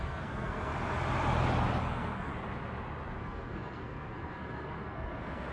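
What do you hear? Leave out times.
Road traffic passing close by.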